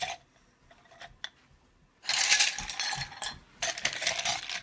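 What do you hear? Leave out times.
Wooden colored pencils dropped in handfuls into a ceramic mug, clattering and rattling against its sides and each other.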